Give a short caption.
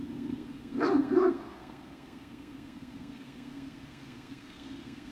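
Great Danes barking.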